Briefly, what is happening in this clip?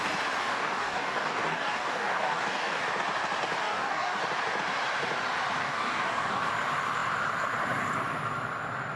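An ET22 electric locomotive and its train passing close at speed.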